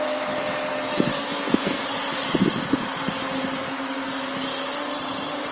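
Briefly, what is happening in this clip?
Radio-controlled model speedboats running flat out across the water: a steady motor whine that wavers slightly in pitch, over the hiss of spray.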